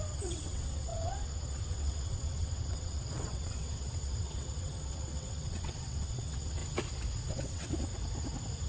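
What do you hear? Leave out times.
Forest ambience.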